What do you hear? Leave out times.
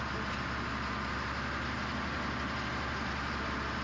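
Cat D6H Series II crawler dozer's six-cylinder Cat 3306 diesel running steadily, heard from the operator's seat.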